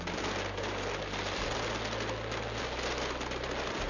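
Fireworks display: a dense, continuous crackle of many rapid pops and bangs from bursting shells, over a low steady hum.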